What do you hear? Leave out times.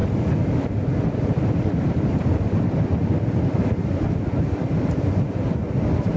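Steady cabin noise inside an Airbus A320-family airliner during its descent: jet engines and airflow past the fuselage, heard as a loud, even, low rumble.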